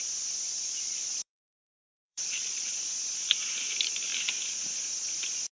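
A steady, high-pitched insect chorus, typical of crickets, drops out to dead silence three times as the live stream's audio cuts out. A few sharp clicks fall in the middle, the first and loudest about three seconds in.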